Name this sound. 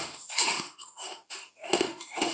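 ice crunching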